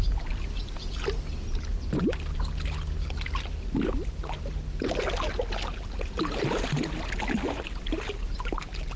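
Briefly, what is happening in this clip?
A hooked carp splashing and thrashing at the surface beside a float tube as it is drawn in by hand.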